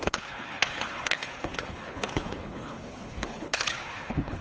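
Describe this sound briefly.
Floor hockey play on a hard gym floor: irregular sharp clacks and taps of sticks and puck on the floor and against the goalie's pads, about a dozen knocks.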